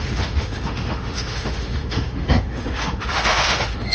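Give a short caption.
Plastic-sleeved menu pages being turned and handled.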